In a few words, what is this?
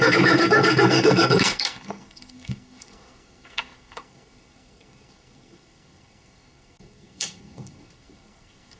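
hand saw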